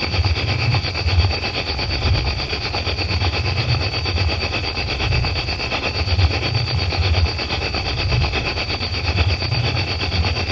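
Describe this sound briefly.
A dense chorus of crickets chirping continuously, a fast steady trilling. A low, uneven rumble runs underneath.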